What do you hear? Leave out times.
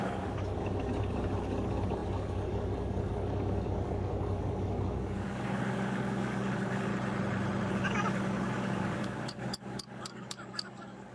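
Komatsu D155A bulldozer's diesel engine running steadily, its note changing in steps several times.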